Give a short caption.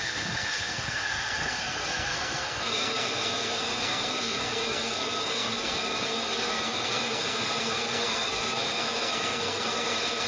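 F-35C's single Pratt & Whitney F135 turbofan whining at low power while the jet taxis.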